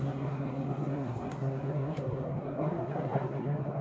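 A steady low hum fills the room, with a couple of short, sharp clicks and faint voices.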